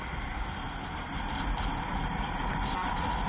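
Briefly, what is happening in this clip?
Intercity coach under way: steady engine and road noise heard from the front of the cabin.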